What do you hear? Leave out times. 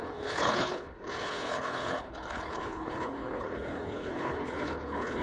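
Roush Ford Mustang drift car's engine revving hard, its pitch rising and falling as the driver works the throttle, with the rear tyres spinning and screeching in a smoky drift.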